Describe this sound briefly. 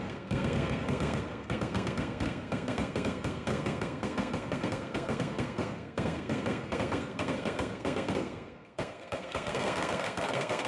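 Ground-level firecracker barrage (an Italian batteria laid along the street) going off.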